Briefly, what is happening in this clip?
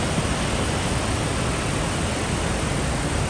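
Steady rush of a small river waterfall, whitewater pouring over and between boulders.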